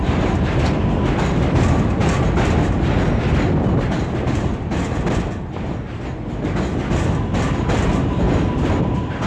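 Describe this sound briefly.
New York City Subway R188 train departing on elevated track, its wheels clacking rapidly over the rail joints as the cars roll past.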